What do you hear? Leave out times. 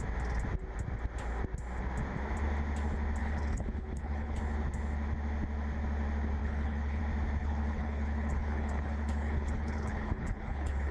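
Infiniti Q50 hybrid's V6 running through a newly fitted aftermarket axle-back exhaust, a steady low exhaust drone heard right at the tailpipe while the car drives along, with wind and road noise on the microphone.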